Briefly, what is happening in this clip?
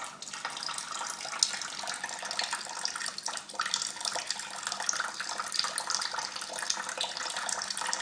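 A thin stream of water running steadily from a kitchen mixer tap and splashing into the sink, with small irregular splashes as a cat drinks from the stream.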